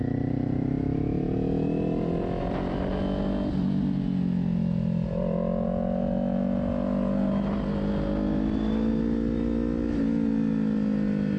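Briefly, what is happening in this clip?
2020 Kawasaki Ninja 400's parallel-twin engine heard from on board at track speed, its pitch rising and falling again and again as the rider accelerates out of corners and rolls off into the next, with wind rushing over the microphone.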